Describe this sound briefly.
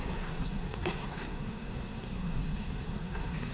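Small splashes, trickles and drips of lake water as hands work in the shallows at the shoreline.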